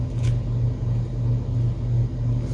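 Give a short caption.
A steady low hum of room noise with a faint pulse, and a few soft, faint rustles of Bible pages being turned while the passage is looked up.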